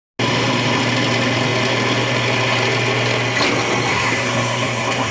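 Drill press running, its twist bit boring through a steel plate: a steady motor hum under the hiss of the cut. It starts abruptly about a third of a second in.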